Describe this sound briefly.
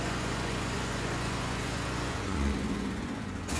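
Tractor engine running at a steady speed.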